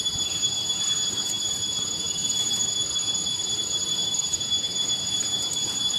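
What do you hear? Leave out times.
Steady high-pitched drone of insects, cicadas, in the forest, a shimmering whine with two thin unbroken tones, running without a break.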